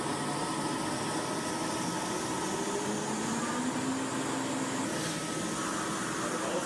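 Water churning hard in a large industrial quenching tank, stirred by propellers, with a steady rush and a faint machinery hum beneath it. A slow rising tone comes in partway through.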